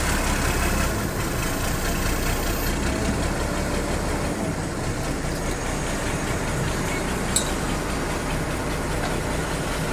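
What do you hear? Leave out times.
A crane's engine running steadily.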